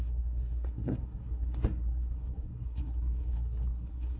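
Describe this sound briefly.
Football trading cards being slid and flipped one by one in gloved hands: soft scratchy rustles of card on card, with a few sharper clicks, over a steady low hum.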